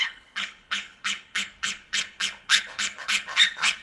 Soundscapes > Other
HIID-MERIKOTKAS
Two Steller’s sea eagles recorded at Tallinn Zoo on 16 November 2025 using a DPA 2017 shotgun microphone. (Hawk Mountain) HIID-MERIKOTKAD (kaks tk.) salvestatud Tallinna Loomaaias 11-16-25 DPA 2017 Shotgun mikrofoniga Kullimäel. Salvestaja: Sound Devices MixPre-6 II.